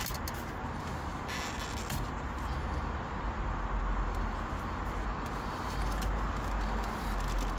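Sharp clicks of plastic trim as the gear-lever gaiter surround is unclipped from a BMW 535i's centre console and the gear knob is pulled off its shift lever: a loud click just after the start, a smaller one about two seconds in and another loud one near the end, over a steady low rumble.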